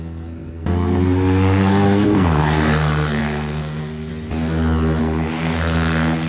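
Supermoto race motorcycles running on the track, the engine note swelling and fading as bikes pass, with a drop in pitch about two seconds in.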